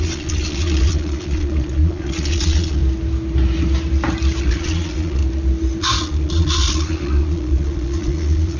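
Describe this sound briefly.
Handling noise: a loose plastic glove crinkling and salt shifting in small cups as a sprat is packed into salt, with a few light taps as the cups are set down, over a steady low hum.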